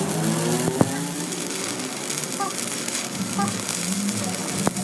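Electric arc welding on a cracked steel truck rear axle housing: the arc gives a steady crackling sizzle. There are two sharp clicks, about a second in and near the end.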